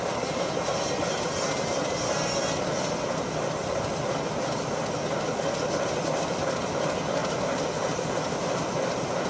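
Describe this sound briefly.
ČKD T669 diesel locomotive's six-cylinder engine running steadily as the locomotive stands coupled to its freight train.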